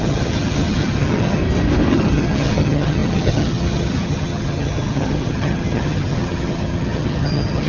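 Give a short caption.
A train's railcars rolling past close by with a steady heavy rumble and wheels clicking over the rail joints, with a few brief high wheel squeals.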